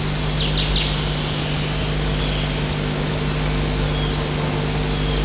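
Steady low hum under faint, short high-pitched chirps. There is a little cluster of chirps just under a second in, then single chirps every half second or so.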